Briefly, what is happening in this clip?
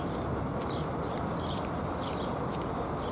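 Distant jet noise from a Tupolev Tu-204-300 airliner's twin turbofans passing high overhead on descent: a steady, even rumble with no rise or fall.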